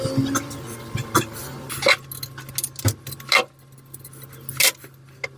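Metal tools and fittings clinking as they are handled: a scatter of light clicks and three sharper clinks about a second and a half apart, over a faint low hum that stops near the end.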